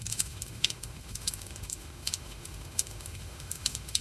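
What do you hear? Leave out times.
Wood campfire crackling: irregular sharp pops and snaps over a low, steady rumble of burning.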